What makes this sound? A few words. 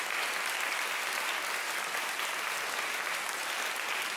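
applause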